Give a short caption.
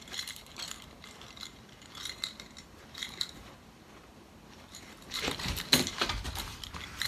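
A cocker spaniel tugging and spinning with a large stuffed toy on a wooden floor: claws clicking and scrabbling, with scuffs and knocks as the dog and toy move.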